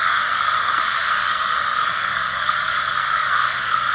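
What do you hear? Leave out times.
A huge flock of crows cawing all at once, a dense, steady din of overlapping calls with no single voice standing out.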